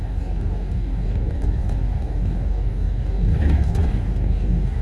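Truck engine and road noise heard from inside the cab while driving, a steady low rumble, with a brief louder thump a little before four seconds in.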